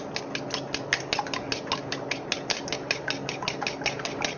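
A fork beating two eggs in a ceramic bowl, clicking against the bowl in quick, even strokes, about five a second.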